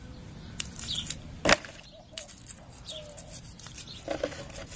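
A small brush scrubbing a motorcycle carburetor body, with short rasping strokes and clicks of the metal being handled, and one sharp knock a little under two seconds in.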